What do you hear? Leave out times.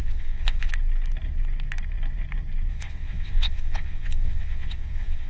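2015 Jeep Wrangler Sport's 3.6-litre V6 driving slowly along a muddy trail, a low rumble heard through a hood-mounted camera, with raindrops ticking on the camera housing.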